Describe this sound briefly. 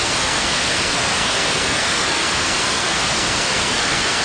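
KSLV-II (Nuri) 7-tonne-class kerosene/liquid-oxygen rocket engine firing steadily in a static ground test: a loud, even rushing noise, strongest in the high register, unchanging throughout.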